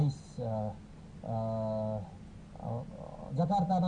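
A man's speech: a news anchor reading in Nepali, with halting phrases and a long held vowel about one and a half seconds in. A faint steady high whine sits underneath.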